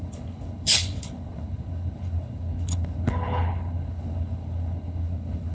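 Street background with a steady low traffic hum. A short hissing burst comes about half a second in, and near the middle a sharp click is followed by a brief car horn toot.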